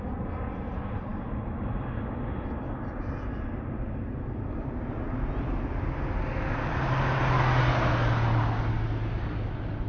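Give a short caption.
Jet engines of an ANA Boeing 767-300 climbing away after takeoff: a steady rumble.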